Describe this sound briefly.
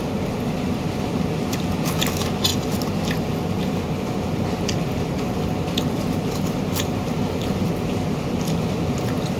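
A person chewing crunchy broccoli close to the microphone, with scattered crisp crunches.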